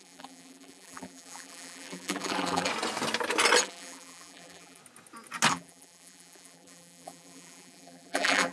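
Metal hand tools being handled in a workshop: a rummaging rattle lasting about a second and a half that ends in a sharp clank, a single click a couple of seconds later, and near the end another short metallic clank as a ratchet wrench is taken off its wall hook.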